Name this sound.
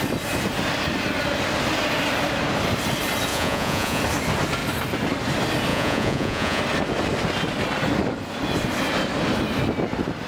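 freight train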